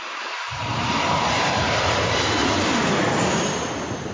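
Twin-engine jet airliner passing low overhead on landing approach. The engine roar builds to a peak about three seconds in, a high whine drops in pitch as the plane goes over, and the roar eases off near the end.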